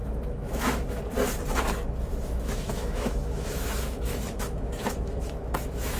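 A cardboard mailer box being handled and cut open with scissors: scattered scrapes and rustles of cardboard and tape.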